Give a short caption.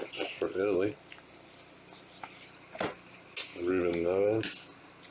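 Gloved hands handling trading cards and plastic card holders, making a scattering of light clicks and taps.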